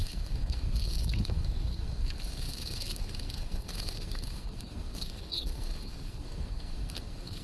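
Small birds, silvereyes, splashing while bathing in a shallow pond, a light irregular patter of water and wing flicks, with a couple of brief high chirps.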